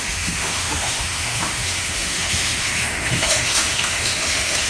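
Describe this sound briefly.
Bathroom sink tap running steadily while hands are washed under the stream, water splashing into the basin.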